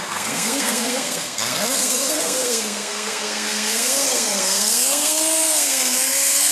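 Drift car engine revving up and down repeatedly as the car slides through the course, with tyres squealing and hissing.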